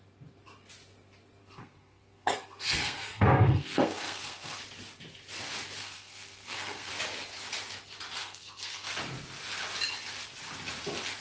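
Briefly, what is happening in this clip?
Kitchen knife dicing apple on a wooden cutting board.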